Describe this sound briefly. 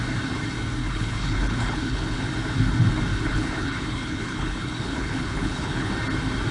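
Passenger train running along the track: a steady rumble of wheels and running gear.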